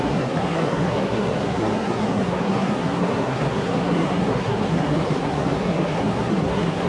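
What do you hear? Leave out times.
Waterfall: water falling and splashing in a steady, even rush that does not change.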